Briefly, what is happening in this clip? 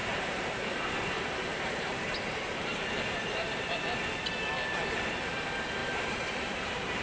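Steady background hubbub with faint, indistinct voices in a large indoor space.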